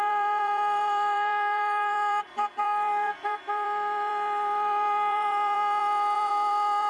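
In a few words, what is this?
boat horn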